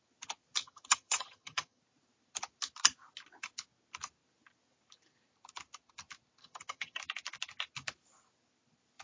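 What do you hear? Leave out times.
Computer keyboard typing: irregular runs of short keystrokes with brief pauses between them.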